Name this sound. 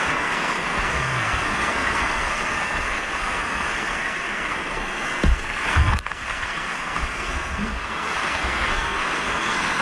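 river rapids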